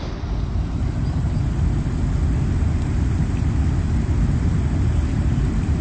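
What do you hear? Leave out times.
Strong wind on the action camera's microphone: a steady, loud, low rumble with no break.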